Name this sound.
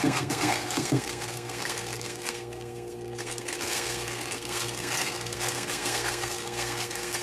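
food mixing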